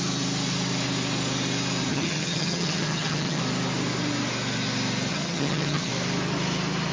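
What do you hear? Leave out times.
Wood-Mizer LT15 band sawmill running: a steady engine hum under the broad hiss of the band blade sawing through maple.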